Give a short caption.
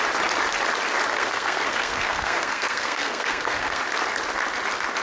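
A lecture audience applauding.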